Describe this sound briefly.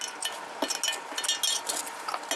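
Hand tools clinking and scraping against metal as a protective ring is pried out of a 2005 Lexus RX 330's wheel-bearing knuckle. A few light taps come first.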